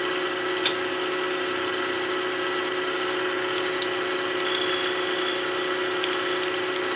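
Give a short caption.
Vertical milling machine running a quarter-inch end mill through a cut under the table power feed: a steady machine hum with faint intermittent cutting squeals.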